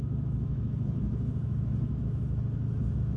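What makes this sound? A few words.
train horn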